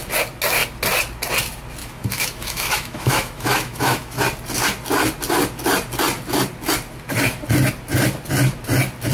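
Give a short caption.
Fine-grit sanding sponge rubbed back and forth along the edge of a wooden artboard, sanding the overhanging paper flush with the board.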